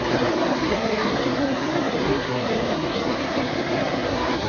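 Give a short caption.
Niagara Falls: the steady, unbroken rush of a huge volume of water falling over the crest, a dense even noise weighted toward the low-middle range.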